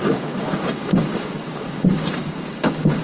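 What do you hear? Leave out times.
Footsteps on the dry, weathered plank boards of a wooden porch: irregular knocks and taps of shoes on loose planks.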